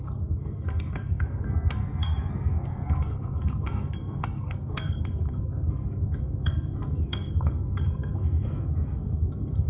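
Eating utensils clinking and tapping against a dish, in scattered irregular clicks, over a steady low hum.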